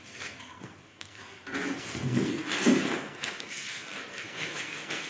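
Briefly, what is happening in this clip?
TV packaging being handled: rustling of plastic wrap, cardboard and polystyrene foam, with several dull thuds.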